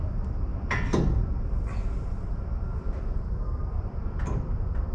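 A few clunks and scrapes of metal suspension parts being handled, the loudest about a second in: a 2011 Ram 3500's steering knuckle being worked back onto its new ball joints.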